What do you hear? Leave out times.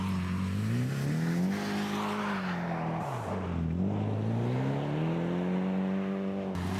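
Nissan S14 drifting.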